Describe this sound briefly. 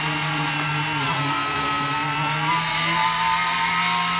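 An engine of the concrete-pouring machinery runs steadily, its pitch dipping briefly now and then as the load changes.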